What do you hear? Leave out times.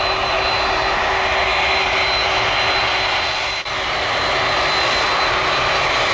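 Jet airliner engines running loud and steady.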